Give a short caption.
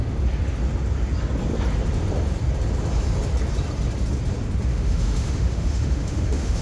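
Covered hopper cars of a CSX freight train rolling steadily past on the rails.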